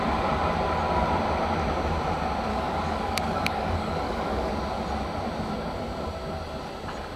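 Tram running on its rails, heard from inside the car: a steady rumble of wheels and traction motors, with two sharp clicks about three seconds in. It grows gradually quieter over the second half as the tram slows into a stop.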